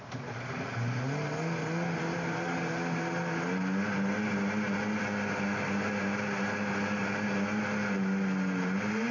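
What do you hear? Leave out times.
Electric blender switched on after a few light clicks.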